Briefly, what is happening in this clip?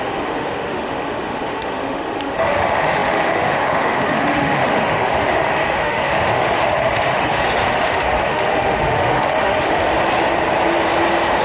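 Jet airliner engines running with a loud, steady roar.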